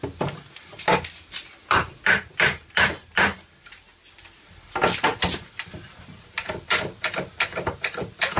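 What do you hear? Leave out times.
Pallet-wood boards being worked into place by hand: a string of irregular wooden knocks and clicks.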